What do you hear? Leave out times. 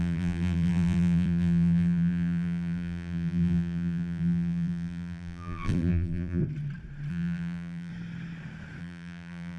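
Car engine and road noise heard from inside a moving car.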